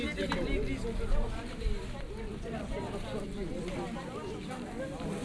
Volastra - resting in front of a church
a large group of French tourists resting and having their lunch in front of a church in Volastra village.